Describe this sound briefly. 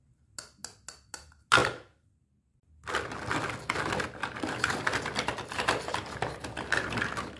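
Plastic toy play-food fruit being handled.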